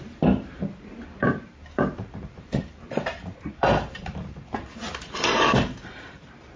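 Knocks and clunks from handling a new suspension strut and its parts by hand: a sharp hit every second or so, the loudest just before the middle, with a longer scraping rustle about five seconds in.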